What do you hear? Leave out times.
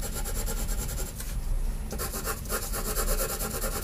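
Pencil shading on paper: faint scratchy strokes in runs, with short pauses between them.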